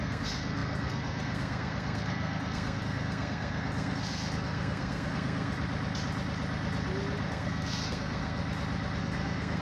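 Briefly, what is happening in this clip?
An engine running steadily at a borehole, loud and constant, while water gushes from the discharge pipe.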